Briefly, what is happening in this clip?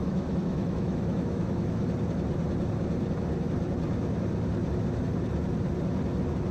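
John Deere 2056 combine harvester running steadily at working speed while unloading, a constant low engine and machinery drone with even rushing noise.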